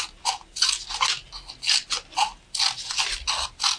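Scissors snipping short cuts into the rim of a paper plate, a quick series of crisp snips about three a second.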